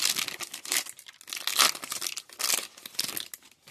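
A Topps Stadium Club Chrome card pack's wrapper is torn open and crinkled in the hands as the cards are pulled out: a quick run of sharp crinkling and tearing rustles that dies away in the last half second.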